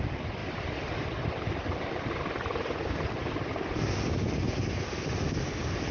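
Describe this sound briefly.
Waterfall cascading over rock steps: a steady rush of white water, with wind buffeting the microphone underneath.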